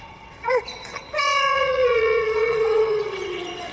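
A small child's voice: a short high call about three-quarters of a second in, then a long drawn-out wail held for about two and a half seconds that slowly falls in pitch.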